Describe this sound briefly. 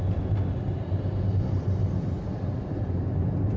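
Steady low road rumble of a car driving at speed, tyre and engine noise heard from inside the cabin.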